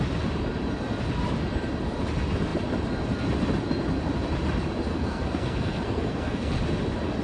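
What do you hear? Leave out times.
Freight train cars rolling past.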